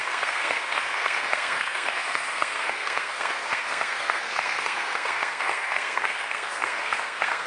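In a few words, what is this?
audience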